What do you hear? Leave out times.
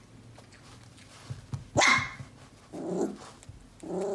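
Young sheepadoodle puppies barking in play.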